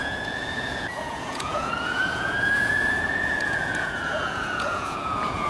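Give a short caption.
A siren wailing.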